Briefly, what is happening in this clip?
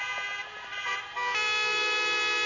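Many car horns honking together in a protest convoy.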